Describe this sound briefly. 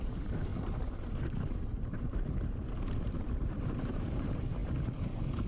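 Mountain bike ridden fast over a rough dirt and gravel trail: wind buffeting the camera microphone over tyre noise and a constant clatter of small knocks and rattles from the bike on the rough ground.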